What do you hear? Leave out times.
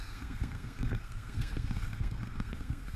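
Towable inflatable ring skimming over a jet ski's wake: a steady rush of water and wind.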